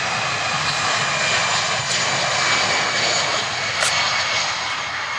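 Airbus A319 twin-jet's engines at takeoff power during the takeoff roll: a steady jet roar with a high fan whine, beginning to fade near the end as the aircraft rolls away.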